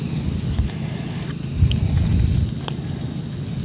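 Night insects trilling on one steady high note, with low rustling from hands picking mushrooms about two seconds in.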